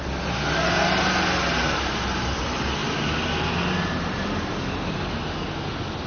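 Motor vehicle traffic on a town street: engine hum and road noise, swelling about half a second in as a vehicle passes close by.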